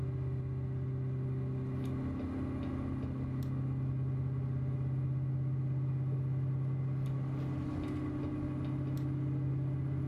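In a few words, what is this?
truck engine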